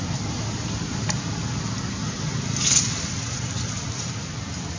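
Steady low outdoor rumble, with a faint click about a second in and a brief high-pitched sound about three seconds in.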